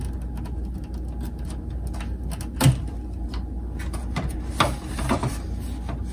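Plastic case of an Aiwa CS-440 boombox being handled and its back cover pulled apart: scattered light clicks and rustling, with two sharper knocks about two and a half and four and a half seconds in.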